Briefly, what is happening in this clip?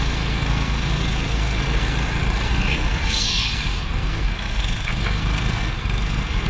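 Rental go-kart engine running hard under the seat, heard from the kart itself as it laps, with a steady low rumble.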